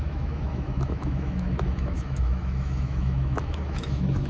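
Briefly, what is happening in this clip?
Straight-piped Kia K900's 5.0-litre V8 heard from inside the cabin, running with a steady low exhaust drone while the car pulls away slowly.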